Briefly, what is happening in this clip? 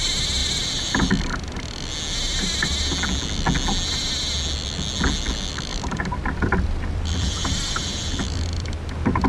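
Baitcasting-type fishing reel clicking irregularly while a hooked king salmon is played on a bent rod. A high hiss comes and goes in long stretches, over a low rumble of wind and water.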